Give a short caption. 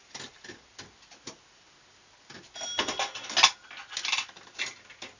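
Bell-Fruit Ten Up fruit machine running through a play: irregular mechanical clicks and clunks from the reels and switching gear, with a few short bursts of motor hum as the reels spin.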